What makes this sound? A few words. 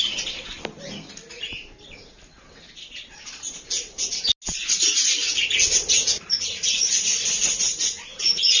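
budgerigar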